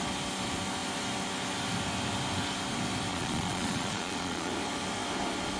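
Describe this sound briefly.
Pressure washer running steadily, its pump motor humming under the hiss of the high-pressure water jet spraying against a side-by-side's body panels.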